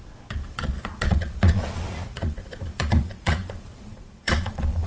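Hand screwdriver backing out a captive screw from an iRobot Roomba 650's plastic chassis: irregular light clicks and ticks of the tool and plastic, with a sharper knock a little under four and a half seconds in.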